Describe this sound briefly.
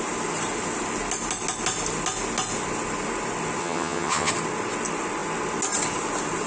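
A spatula stirring thick curry in a steel pan, knocking and clinking against the pan in irregular clusters, over a steady low hiss.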